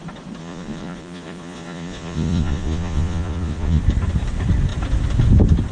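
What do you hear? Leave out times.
NGG 16 Garratt articulated steam locomotive approaching, with steam hiss and faint clicking.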